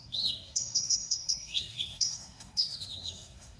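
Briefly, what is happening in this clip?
Caged male purple-throated sunbird (the 'kolibri ninja' of Indonesian bird keepers) singing without letup: a fast, high twittering of short chirps, trills and quick up-and-down notes, broken only by brief pauses.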